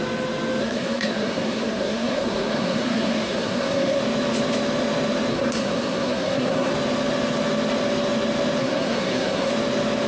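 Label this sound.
pneumatic fittings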